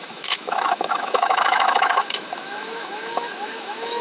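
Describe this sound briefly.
Bark being pried and scraped off a piece of wood with a chisel.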